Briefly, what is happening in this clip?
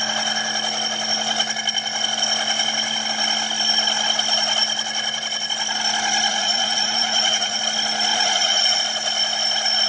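Metal lathe turning a Honda GX160 starter cup while a 1/8-inch carbide-tipped cutoff tool cuts it down: a steady high-pitched ringing squeal over the lathe's running hum, wavering slightly as the cut goes on.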